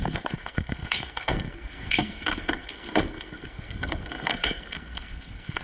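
Camera handling noise: irregular clicks and knocks with rubbing and rustling as the device is moved with its lens covered.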